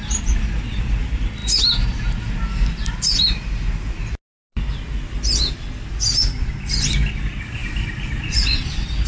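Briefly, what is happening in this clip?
Small birds chirping and twittering over and over in short high calls, over a steady low rumble.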